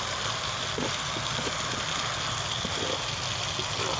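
Bacon, paneer and vegetables frying in butter in a camping pot on a portable butane gas stove: a faint, steady sizzle. A few faint taps as basil leaves are scraped into the pot off a chopping board.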